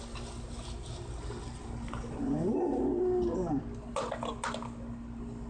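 A dog's drawn-out call, rising and then falling in pitch for about a second and a half, with a few sharp clinks about four seconds in, over a steady hum.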